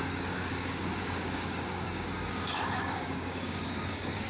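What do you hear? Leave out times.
Heavy diesel machinery running together: a steady low engine drone from dump trucks, a Cat excavator and a wheel loader.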